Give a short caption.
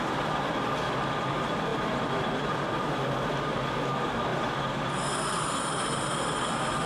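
Steady background noise of a model railway exhibition hall.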